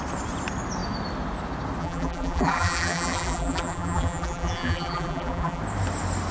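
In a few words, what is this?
outdoor ambience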